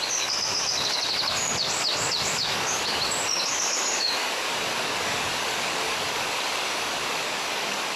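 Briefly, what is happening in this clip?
Outdoor ambience fading in.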